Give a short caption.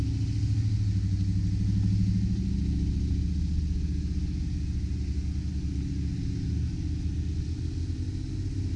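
Off-road 4x4 engines running at low speed, the engine note rising and falling with the throttle.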